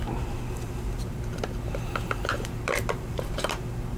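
A stack of thick trading cards and their cardboard box being handled: a scatter of small clicks and taps, the sharpest about two and a half, three and three and a half seconds in.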